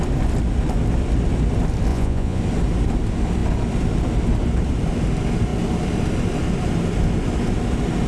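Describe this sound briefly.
A motor vehicle running steadily, with a low engine and road rumble.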